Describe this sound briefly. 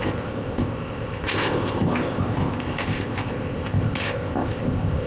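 Scattered sharp clicks and taps of draughts pieces being set down on boards and game-clock buttons being pressed, at irregular intervals.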